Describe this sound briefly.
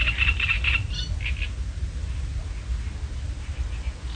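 Frogs calling from the reeds in repeated bursts of rapid croaking pulses, over a low, steady wind rumble on the microphone.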